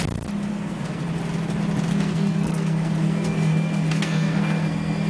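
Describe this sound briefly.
Scania L94UB bus's CNG engine running steadily under way, heard inside the passenger cabin as a steady low drone.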